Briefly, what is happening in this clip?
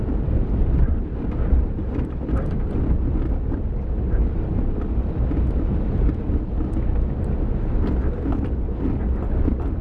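Suzuki Jimny driving along a rutted, muddy track, heard from inside the cabin: a steady low engine and road rumble, with frequent small knocks and rattles as the vehicle rides over the ruts.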